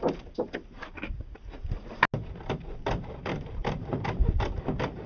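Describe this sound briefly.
Handling noise of a stiff fiberglass sheet and cloth.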